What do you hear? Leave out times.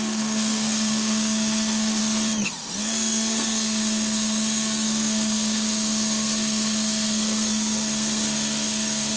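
WAP Eco Fit 2200 electric pressure washer running under load, its motor and pump humming steadily while the fan-nozzle jet hisses against the tiled floor.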